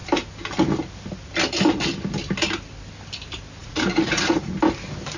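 Someone rummaging and handling small objects: an irregular run of light knocks and clatters, pausing briefly about halfway through.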